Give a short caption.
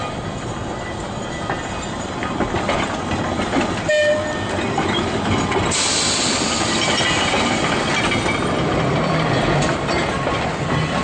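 Unpowered Manx Electric Railway crossbench trailer rolling slowly over tram track and pointwork.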